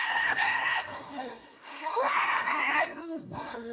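A woman screaming twice, high-pitched and loud, each scream about a second long. The second scream sweeps up, holds, then drops.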